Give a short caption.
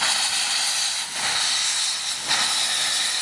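Skookum #7, a 2-4-4-2 articulated steam logging locomotive, starting a train of empty log cars with steam blowing from its open cylinder cocks: a loud steady hiss.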